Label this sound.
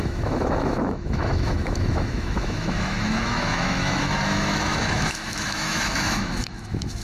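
car engine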